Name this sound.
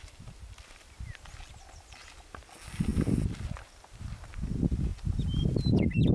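wind noise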